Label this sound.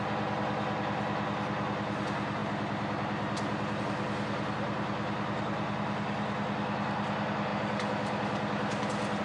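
fire truck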